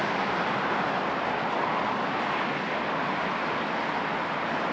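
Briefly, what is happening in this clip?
Jet engine noise from an Airbus A330-243, its Rolls-Royce Trent 700 turbofans, as it climbs out after takeoff: a steady, even rushing noise that holds its level throughout.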